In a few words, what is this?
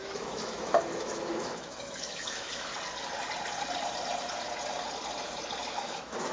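running water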